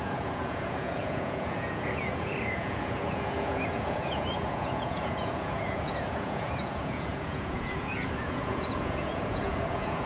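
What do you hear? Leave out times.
Songbirds singing outdoors.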